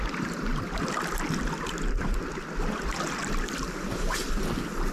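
Small waves lapping on a pebble lakeshore, with wind rumbling on the microphone and faint scattered ticks.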